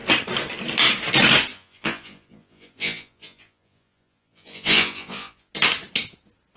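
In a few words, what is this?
toy train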